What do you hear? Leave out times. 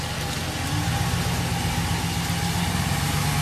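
Stock 2017 Ram 1500 Rebel's 5.7-litre Hemi V8 running with a steady engine note as the truck drives past.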